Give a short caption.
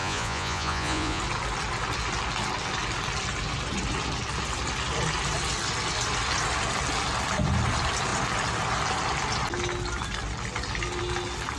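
Marinated chicken pieces deep-frying in hot oil in a wok-style pan.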